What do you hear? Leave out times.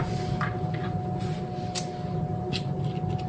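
Light, scattered clicks and taps as slices of hot dog are picked off a plastic cutting board and pressed into batter-filled paper liners in a metal muffin tin.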